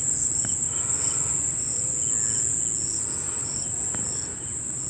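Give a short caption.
Insects trilling in one continuous, steady high-pitched tone.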